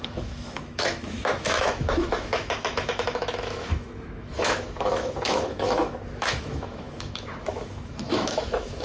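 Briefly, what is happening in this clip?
Small plastic toy figures and balls clattering on a wooden floor.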